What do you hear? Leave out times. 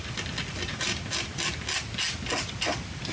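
Steel dip-pen nib scratching across paper as ink strokes are drawn.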